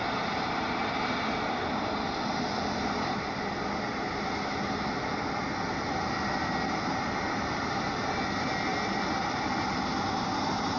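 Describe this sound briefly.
Embraer E190-E2 jet airliner's geared turbofan engines running steadily while the aircraft taxis.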